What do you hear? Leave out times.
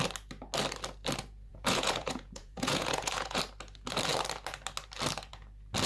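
Leather-gloved hands squeezing and crinkling a plastic crisp packet.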